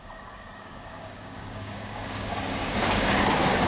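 CrossCountry Voyager diesel multiple unit approaching and running through the station at speed. Its engine and wheel-on-rail noise grow steadily louder, then swell sharply about three seconds in as it reaches the platform.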